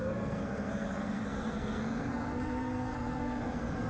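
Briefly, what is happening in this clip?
FPV quadcopter's brushless motors and propellers buzzing, the pitch rising and falling continually with the throttle.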